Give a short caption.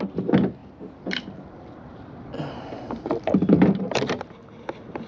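Irregular knocks, taps and clatter aboard a fishing kayak.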